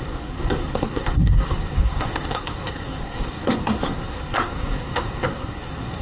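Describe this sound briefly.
Scattered light metallic clicks and taps of a piston and connecting rod being handled at a tractor engine block during piston ring replacement.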